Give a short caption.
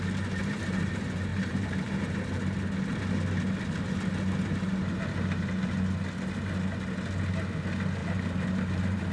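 Kubota DC-70 Plus rice combine harvester's diesel engine running steadily as it cuts and threshes rice, a constant low drone.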